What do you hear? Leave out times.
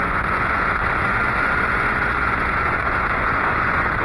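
Racing go-kart engine running hard at high revs, heard close up from on board the kart, its pitch wavering a little as the kart goes through the corners.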